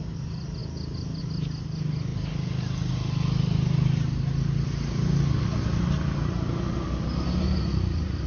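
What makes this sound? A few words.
insect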